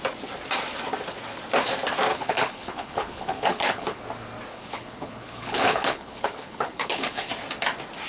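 Paper shopping bag rustling and crinkling in irregular bursts as a cat pushes its head into it and paws at it, loudest about two seconds in and again about six seconds in.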